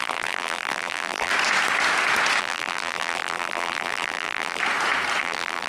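Audience applauding, many hands clapping at once. The applause swells quickly at the start and slowly tapers off.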